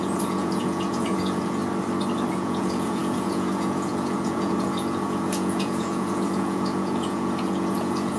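Room tone: a steady electrical hum with faint, scattered small ticks.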